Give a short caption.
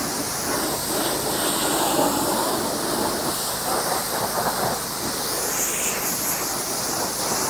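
Pressure washer spraying a Jeep Gladiator pickup during the rinse: a continuous loud hiss of the water jet, its tone sweeping up and down as the spray moves across the truck's panels.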